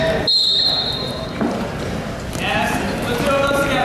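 A single sharp whistle blast, a steady high tone, about half a second in; it is the loudest sound here. Voices shouting follow in the second half.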